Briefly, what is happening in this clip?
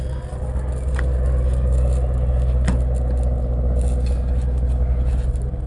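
Light aircraft passing overhead.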